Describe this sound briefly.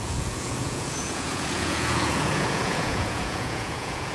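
Interior sound of a 2011 NABI 40-SFW transit bus under way: its Cummins ISL9 diesel engine and ZF Ecolife automatic transmission running with road noise.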